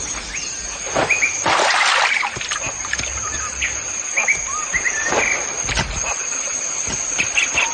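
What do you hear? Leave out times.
Tropical forest ambience: a steady high-pitched insect drone with scattered bird chirps and short runs of quick pulsed notes.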